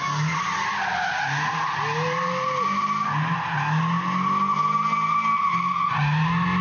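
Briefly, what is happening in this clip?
Mazda Miata 1.8-litre four-cylinder engine, fitted with a muffler, revving up and down over and over while the rear tyres squeal steadily through a burnout and sliding donuts.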